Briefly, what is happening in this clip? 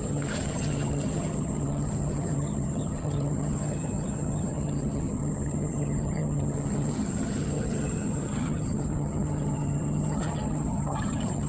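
A hooked fish splashing at the water's surface as it is hauled in on a hand line.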